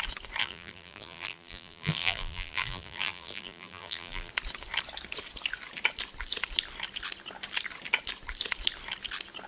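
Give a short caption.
Fork stirring and tossing sauce-coated pieces of food in an aluminium bowl: a dense, steady run of clicks, squelches and scrapes.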